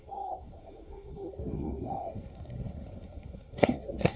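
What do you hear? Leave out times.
Footsteps crunching on a gravel trail, with faint distant voices.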